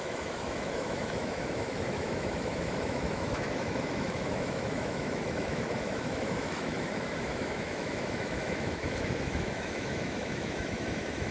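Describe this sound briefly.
Sea surf breaking on a sandy beach: a steady, unbroken rush of waves.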